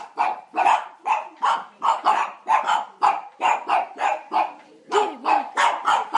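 Pekingese dogs barking in rapid, repeated barks, about three a second: alarmed barking at a keg that scares them.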